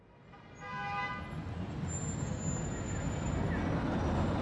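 Street traffic noise fading in from silence and growing steadily louder, with a car horn sounding once, briefly, about a second in.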